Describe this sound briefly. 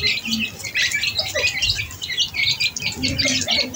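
A brood of grey francolin chicks peeping constantly, many thin, high chirps overlapping one another.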